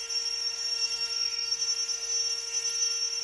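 Miniature steam locomotive's whistle blowing one long, loud, steady high-pitched blast.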